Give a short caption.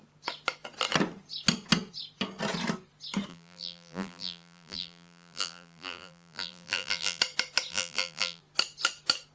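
A metal rod jabbing into moulding sand and clinking against a freshly poured casting as it is dug out of the mould: irregular sharp metallic taps and clicks.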